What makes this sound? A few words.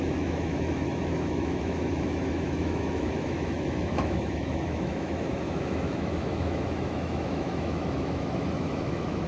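diesel engine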